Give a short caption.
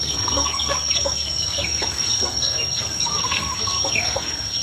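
Many small birds chirping continuously.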